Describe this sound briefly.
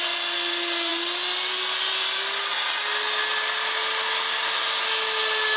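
Handheld electric drill running steadily while boring the centers of a wooden owl's carved eyes, its pitch wavering slightly.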